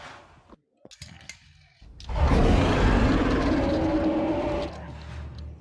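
Plastic toy dinosaur figures clicking and knocking as they are handled. About one and a half seconds in comes a long rough roar for them, lasting some two and a half seconds and then fading, followed by more clicks.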